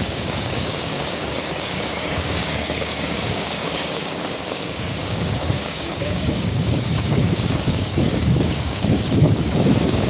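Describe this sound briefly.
Heavy rain falling on paving and standing water, a steady hiss.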